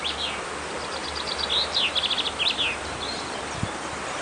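Small birds singing outdoors: quick trills of rapidly repeated high notes and short falling phrases, over a faint low steady hum.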